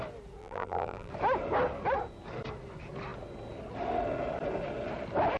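Šarplaninac sheepdog and wolf fighting: snarls, barks and yelps in short bursts. A longer drawn-out cry comes about three and a half seconds in, and a loud yelp near the end.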